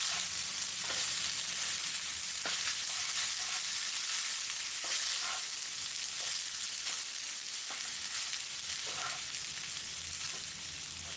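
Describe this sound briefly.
Chicken fried rice sizzling in a pan as it is stirred and tossed with a wooden spatula.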